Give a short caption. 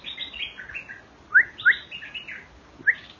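Caged merbah lekir, a bulbul, singing.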